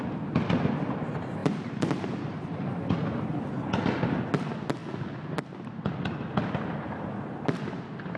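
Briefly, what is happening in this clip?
Fireworks display.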